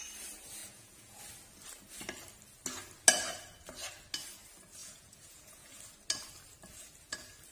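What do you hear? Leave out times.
Spoon stirring and scraping against the side of a metal pot while mixing raw marinated pork belly.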